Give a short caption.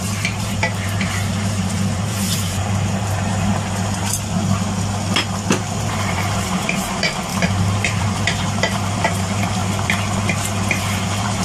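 Chilli bean sauce bubbling and sizzling in a non-stick wok, over a steady low hum.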